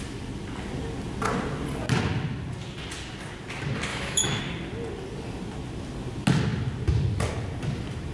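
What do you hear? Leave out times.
A basketball bounced on a hardwood gym floor: a string of sharp thuds at uneven intervals, over a murmur of crowd chatter.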